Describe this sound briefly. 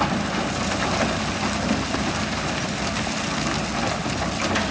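Hitachi excavator's diesel engine running steadily, a constant low drone, while sand and gravel pour from its bucket over a steel screen into a dump truck bed with a grainy, rushing hiss.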